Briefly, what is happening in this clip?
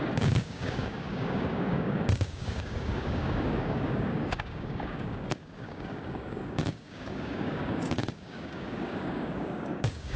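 Aerial firework shells bursting one after another in a continuous barrage.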